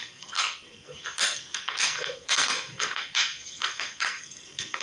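Wooden Cuisenaire counting rods (regletas) clacking against each other and the wooden box as a hand rummages through them: a dozen or so light, irregular clicks.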